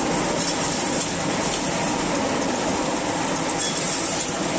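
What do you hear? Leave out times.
Automatic BOPP tape-roll packing machine running: a steady mechanical rumble with a few faint light clicks.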